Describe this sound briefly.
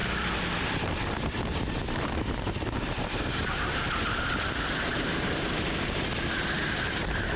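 Sodi SR4 rental kart's 390cc single-cylinder four-stroke engine running hard at race pace, steady and loud.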